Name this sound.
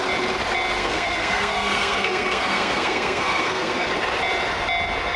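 train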